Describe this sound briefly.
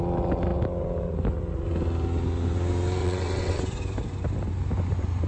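Car engines accelerating hard, their revs climbing and dropping through several gear changes.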